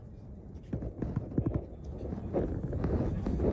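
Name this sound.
wind and voices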